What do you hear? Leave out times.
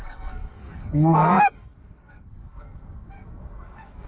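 Canada goose calling.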